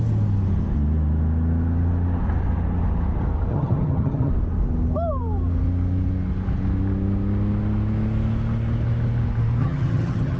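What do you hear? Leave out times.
Perodua Kenari's three-cylinder engine pulling hard through the gears, heard through an open window, its deep note from a newly fitted aftermarket exhaust. The engine note climbs and drops several times as it revs up and shifts.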